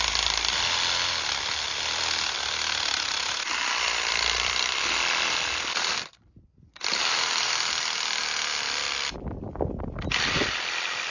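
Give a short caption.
Porter-Cable Tiger Saw reciprocating saw cutting metal inside a boat's old stern tube (shaft log), running steadily.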